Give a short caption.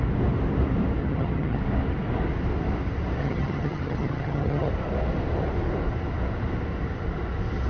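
Running sound inside a Keikyu 1000-series electric commuter car with Toyo IGBT-VVVF traction control.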